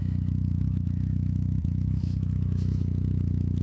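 Yamaha FZ-09's inline three-cylinder engine idling steadily through a Black Widow aftermarket full exhaust, with some scraping and rustling close to the microphone.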